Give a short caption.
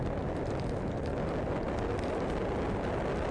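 Steady rush of wind buffeting the microphone on a motorcycle riding at speed in heavy rain, mixed with the bike's running and the hiss of tyres on the wet road.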